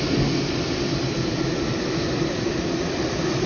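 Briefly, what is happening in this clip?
Boeing 787-9 airliner's jet engines running: a steady loud rumble with a thin high whine.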